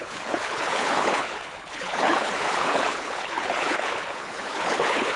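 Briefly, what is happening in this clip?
Ocean surf.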